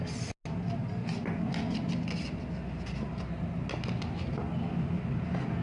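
A few light clicks and taps of cardstock being handled on a cutting mat, over a steady low hum, with a brief dropout about half a second in.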